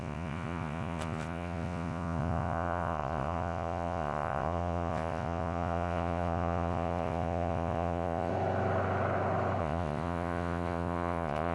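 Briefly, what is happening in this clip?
Single-engine Cessna propeller plane flying past overhead.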